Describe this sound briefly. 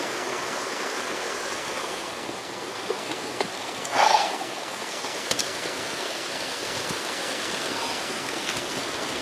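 Small mountain creek cascading over rocks: a steady rush of running water.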